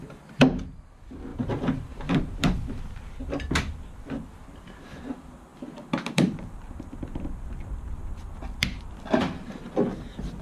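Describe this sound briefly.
Irregular knocks, clicks and rattles of a bus's interior ceiling cove panel being worked loose and handled by hand.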